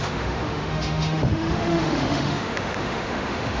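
A car door shut once with a solid thud about one and a half seconds in, over steady outdoor background noise.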